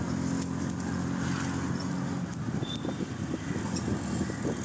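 A motor vehicle's engine running steadily while moving, with road rumble and street noise. The steady engine hum is clearest in the first couple of seconds before it turns rougher.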